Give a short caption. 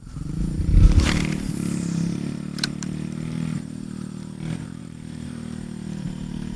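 A motorcycle engine running steadily.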